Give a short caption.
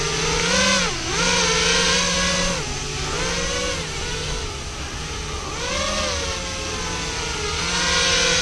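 Racing quadcopter's four brushless motors (ZMX Fusion 2205 2300kv) and propellers in flight, a steady buzzing whine over prop hiss. Its pitch dips and rises several times with throttle.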